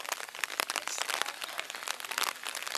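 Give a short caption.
Rain pattering on an umbrella over the microphone, a dense crackle of small drops with no siren tone. A couple of faint, short high chirps come through it.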